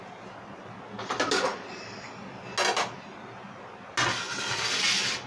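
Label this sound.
knocks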